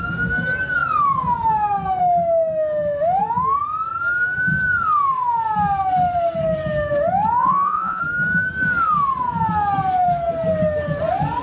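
Police car siren wailing: each cycle rises quickly and then glides slowly down, repeating about every four seconds, over a low background rumble.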